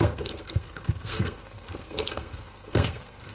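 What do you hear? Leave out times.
Handling noises of hand wiring on a tabletop: irregular small clicks, taps and rustles as wires are bent and pushed into the screw terminals of a contactor and overload relay and a small screwdriver works the terminal screws.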